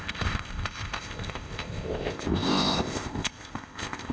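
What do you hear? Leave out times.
Deck hardware and lines in a sailboat's cockpit clicking and knocking.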